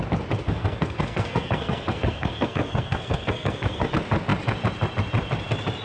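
A Colombian trocha mare's hoofbeats knocking on a wooden sounding board in a fast, even rhythm of about seven beats a second, louder through the middle and fading near the end as she passes.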